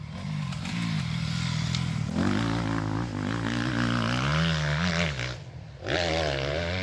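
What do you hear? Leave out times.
Enduro dirt bike engine revving up and dropping back again and again as a rider works the throttle through the gears.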